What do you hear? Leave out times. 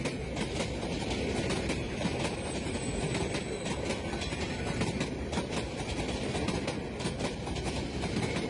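Bangladesh Railway MEI-15 diesel-electric locomotive passing close by.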